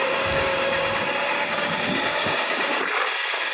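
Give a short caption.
Boat's powered net hauler running steadily as it winds in a gill net, a continuous mechanical whine with a held tone.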